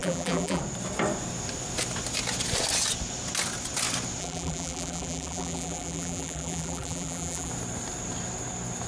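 A wooden spoon knocks several times in quick succession on a metal saucepan, followed by a few more clatters and a short scrape. A steady, high insect trill runs underneath throughout.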